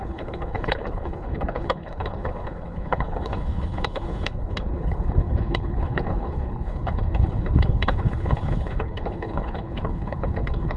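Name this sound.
small motor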